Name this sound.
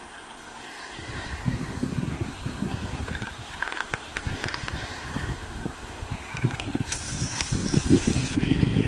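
footsteps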